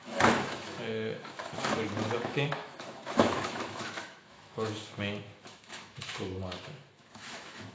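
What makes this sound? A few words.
plastic casing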